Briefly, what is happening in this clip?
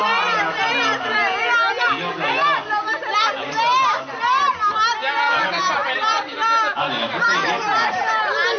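Several people talking over one another around a party table: steady crowd chatter with no single voice standing out.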